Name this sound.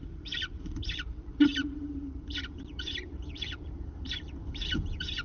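falcon chick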